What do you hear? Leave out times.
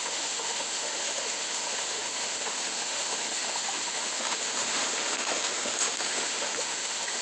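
Steady rush of water in a garden koi pond, with koi splashing and slurping at the surface.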